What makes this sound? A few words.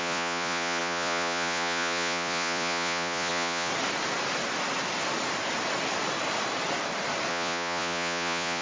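water spray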